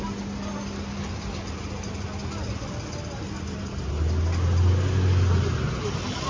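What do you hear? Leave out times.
Street ambience with a motor vehicle's engine running close by.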